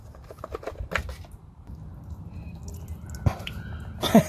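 Light clicks and knocks of hard plastic as a Jeep Grand Cherokee WJ fog light housing is handled and its bulb socket worked loose. A sharper click comes about three and a half seconds in. Near the end, a quick run of short, loud, pitched pulses begins, about six or seven a second.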